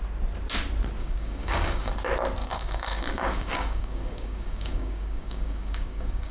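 Small paper and cardstock pieces being handled by hand: a sharp click about half a second in, then a run of rustles and light crinkling clicks.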